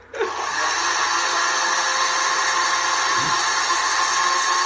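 Electric blender switched on about half a second in, its motor then running steadily at one pitch while blending a protein shake.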